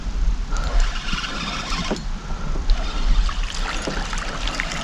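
A hooked walleye splashing at the surface as it is reeled in on a fishing line, over a steady low rumble, with faint scattered clicks.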